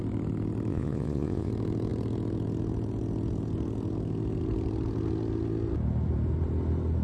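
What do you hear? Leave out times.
Motorcycle engine running steadily at road speed, heard from the rider's own bike, with road and wind noise.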